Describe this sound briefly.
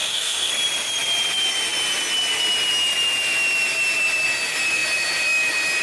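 Military jet engine running on a test-cell thrust stand with a steady roar.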